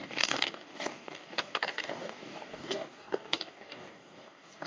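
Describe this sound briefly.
A hiker's footsteps crunching and scuffing irregularly on the trail, with sharp clicks among them.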